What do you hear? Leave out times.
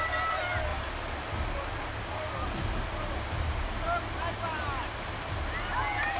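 Whitewater rapids rushing steadily around an inflatable raft, with a low rumble throughout, while the rafters shout and whoop at intervals.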